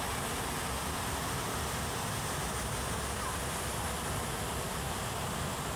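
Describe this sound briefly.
Loud, steady rush of a waterfall.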